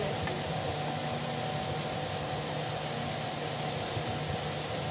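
Steady whirring hum of an electric pedestal fan running, with two light clicks about half a second apart near the start.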